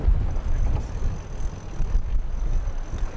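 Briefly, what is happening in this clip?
Wind buffeting the microphone with water rushing along the hull of a sailboat running downwind in about 20 knots.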